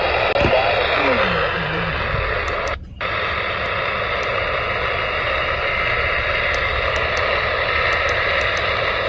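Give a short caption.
AM radio tuned to 820 kHz (WBAP) giving steady hiss and static crackle, with faint muffled station audio underneath.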